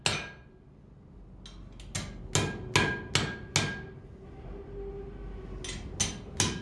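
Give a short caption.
Hand hammer striking steel on an anvil, with a clear metallic ring to each blow.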